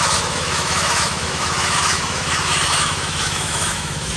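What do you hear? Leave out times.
RATO 6 HP single-cylinder four-stroke petrol engine running steadily on a double power trowel, driving its two gearboxes and trowel rotors.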